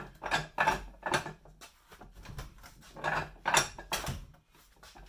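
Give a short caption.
Wing Chun wooden dummy being worked with the forearms and hands: sharp wooden knocks as the arms strike and circle the dummy's wooden arms, coming singly and in quick clusters through the drill.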